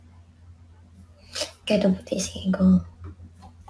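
A woman's voice saying a short, soft phrase about one and a half seconds in, over a faint steady low hum.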